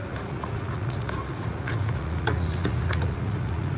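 Rolls of washi tape being handled and set down on a desk: scattered light taps and clicks, a few a second apart, over a steady low hum.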